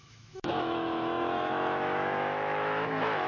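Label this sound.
car engine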